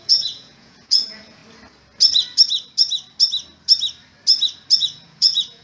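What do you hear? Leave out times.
Crimson sunbird (kolibri merah, sepah raja) calling.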